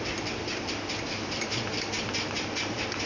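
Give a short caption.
A machine running steadily with a fast, even clicking rhythm.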